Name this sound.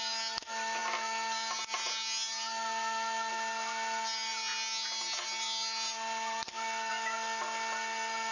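nail gun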